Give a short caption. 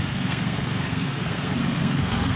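Steady low engine hum of road traffic over a hiss of background noise.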